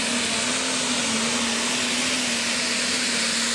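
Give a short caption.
Pulling tractor's engine under full load.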